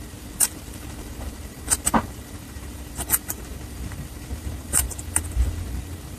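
Guinea pig chewing pieces of vegetable: short, sharp crunching clicks at irregular intervals, the loudest about four and a half seconds in.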